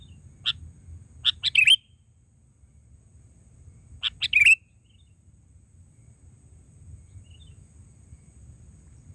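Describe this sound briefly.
Sooty-headed bulbul (kutilang) calling.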